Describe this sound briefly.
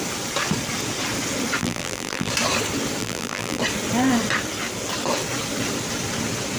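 Chicken and vegetables sizzling in a hot pan while a metal spoon stirs them, with frequent clicks and scrapes of the spoon against the pan.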